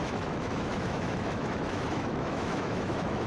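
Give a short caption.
Wind rushing over the microphone of a moving Royal Enfield Classic 350 motorcycle, with the bike's single-cylinder engine running under it at a steady level.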